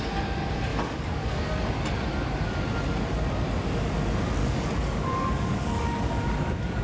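The Tachibana-maru ferry's engines running with a steady, loud low rumble as it pulls away from the quay, its propellers churning the water alongside the hull.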